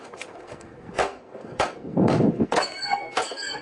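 Pistol shots from a Para P14, fired singly and irregularly, about half a second to a second apart.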